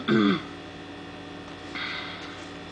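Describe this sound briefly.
Steady electrical mains hum.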